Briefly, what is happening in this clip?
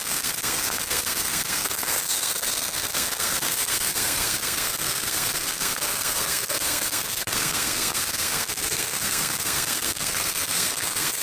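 Salt-crusted whole fish sizzling on a grill grate over charcoal.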